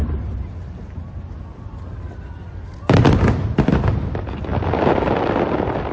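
Aerial fireworks shells bursting: a sudden cluster of loud bangs about three seconds in, followed by a longer stretch of dense crackling that fades near the end.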